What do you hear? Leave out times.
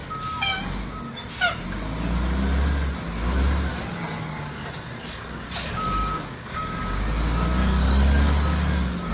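Diesel garbage truck's engine revving in repeated surges.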